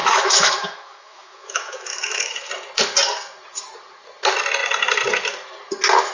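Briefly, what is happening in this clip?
Small screwdriver and metal cover plate being handled while screws are driven into a laptop's NVMe drive adapter: scattered light clicks and scrapes.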